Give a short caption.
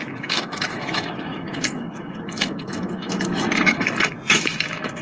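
Scattered light clicks.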